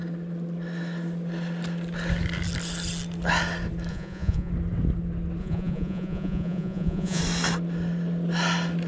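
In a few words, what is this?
engine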